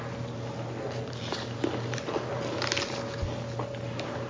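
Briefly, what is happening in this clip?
People biting into and chewing crisp lemon-cream sandwich biscuits.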